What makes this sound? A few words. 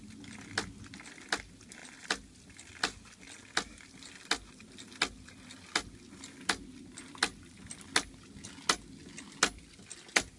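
ram pump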